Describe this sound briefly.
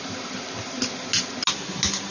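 Metal spoon clicking against a plastic bowl while stirring grated bottle gourd: about five short, irregular clicks.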